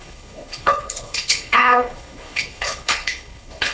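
Metal trampoline frame parts clinking and knocking as they are handled and fitted together, in a string of sharp taps. A short squeak comes a little under two seconds in.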